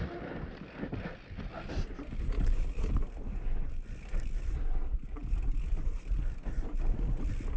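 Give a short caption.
Mountain bike rolling fast down a dirt trail: tyres running over dirt and leaves, the bike rattling and knocking over bumps.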